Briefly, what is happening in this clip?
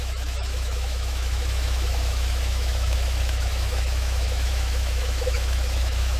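Small waterfall.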